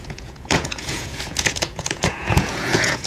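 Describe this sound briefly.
Cardboard parcel being handled and its packing tape cut and pulled with a small blade.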